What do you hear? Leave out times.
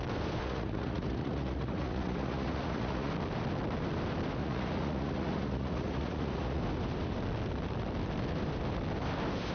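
Wind rushing hard over a motorcycle-mounted camera's microphone at highway speed.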